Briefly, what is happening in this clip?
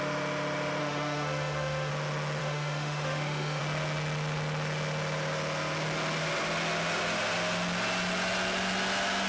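L5P Duramax 6.6-litre V8 turbodiesel, fitted with an S369SXE turbo kit, running under load on a chassis dyno.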